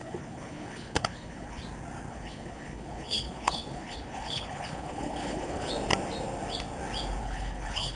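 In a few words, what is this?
guinea pig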